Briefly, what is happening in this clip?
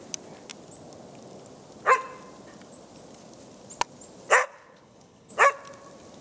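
Kelpie barking in play.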